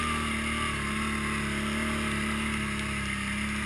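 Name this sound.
ATV engine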